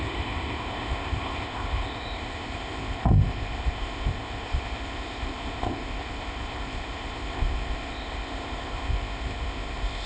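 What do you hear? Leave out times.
Steady low rumble of running potato-washing plant machinery, with several sharp knocks scattered through.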